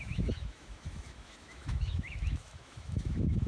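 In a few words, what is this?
wind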